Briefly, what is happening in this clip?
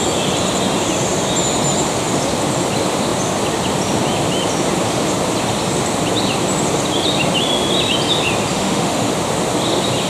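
Woodland birdsong: several small birds chirping and trilling in short, scattered phrases over a steady low rush of background noise.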